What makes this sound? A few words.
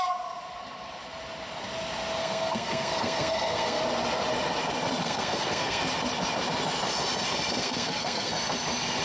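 train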